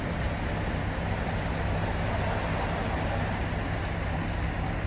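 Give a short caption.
Heavy truck's diesel engine running while it reverses to push the extendable semitrailer closed.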